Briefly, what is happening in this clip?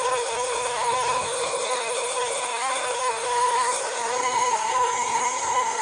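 Bosch belt sander switched on and running steadily, a constant motor whine over the hiss of the abrasive belt as an axe blade is held flat against it to sharpen the edge.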